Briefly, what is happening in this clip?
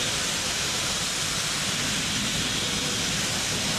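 GWR 57xx pannier tank locomotive venting steam: a loud hiss that sets in after a quiet start and comes in several surges.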